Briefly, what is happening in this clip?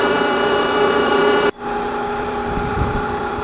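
Motor-driven cathead (capstan winch) running, a steady hum and whine from its drive and gearbox as the rope cylinder turns.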